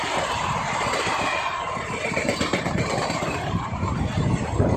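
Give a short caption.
Indian Railways passenger express coaches rolling past close by.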